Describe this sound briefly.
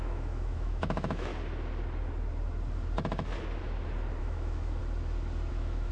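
Armored vehicle diesel engine running as a steady low drone.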